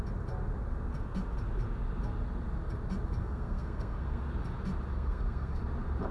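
Steady road and tyre noise of a car driving on a wet road, heard inside the cabin through the dashcam's microphone, with faint irregular ticks about once or twice a second.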